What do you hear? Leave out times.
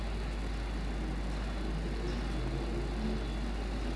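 Steady outdoor background noise: a constant low rumble and hiss with faint engine sounds of road traffic.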